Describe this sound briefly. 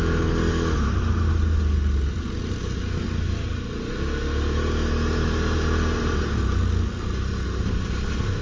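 Stels Guepard 850 ATV engine running under load.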